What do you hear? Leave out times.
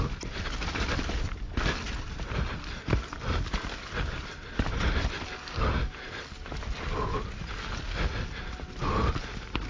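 YT Jeffsy full-suspension mountain bike descending a rough, muddy, root-covered enduro trail at race pace: continuous rattling and clattering of the bike, with frequent irregular knocks as the wheels hit roots.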